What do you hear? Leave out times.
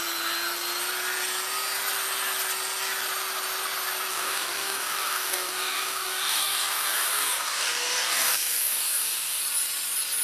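Handheld electric grinder running steadily while grinding on a metal piece to round off its edges and corners: a constant motor hum with a rasping grind.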